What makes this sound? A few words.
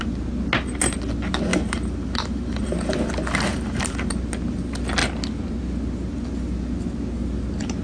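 objects handled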